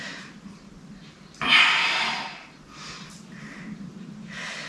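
A woman's audible breath, close to the microphone: one breath about one and a half seconds in that fades over about a second, and a fainter one near the end.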